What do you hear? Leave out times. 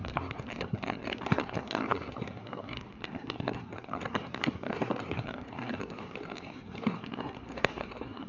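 Plastic bubble-wrap packaging crinkling and crackling as a boxed device is pulled out of it and handled.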